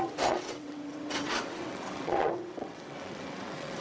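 A track-renewal machine running with a steady hum while concrete railroad ties clank on its inclined conveyor: a few heavy knocks at uneven spacing, about a second apart.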